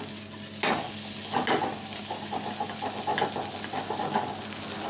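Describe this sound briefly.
Cubed potatoes sautéing in butter and olive oil in a small frying pan on a gas burner, sizzling steadily as they brown. Now and then come sharp knocks and scrapes as the pan and potatoes are worked.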